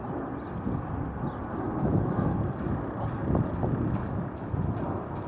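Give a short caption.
Indistinct voices over open-air ambience.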